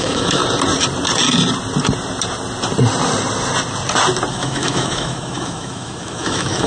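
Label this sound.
wiring harness clip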